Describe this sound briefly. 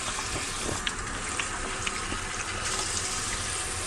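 Kitchen tap running in a steady stream onto grapes in a plastic strainer in a stainless steel sink, with a few light clicks.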